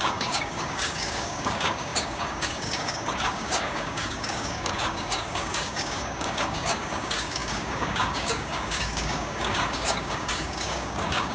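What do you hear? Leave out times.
Automatic wire mesh welding machine running: a continuous dense clatter of rapid clicks and knocks from the welding head and mesh feed, with a faint steady whine underneath.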